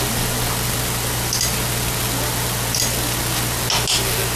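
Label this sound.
computer mouse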